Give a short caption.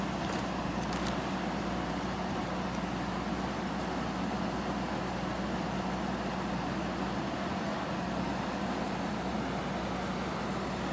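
JCB 3DX Super backhoe loader's diesel engine running steadily under load as the backhoe arm works through a pile of bamboo poles, with a few faint snaps of bamboo.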